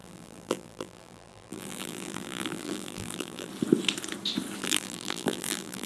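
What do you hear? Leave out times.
Wire whisk stirring chocolate batter in a ceramic bowl.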